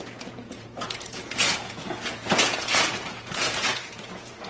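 Gift wrap, tissue paper and cardboard gift boxes rustling and crinkling as presents are unwrapped, in a run of short rustles.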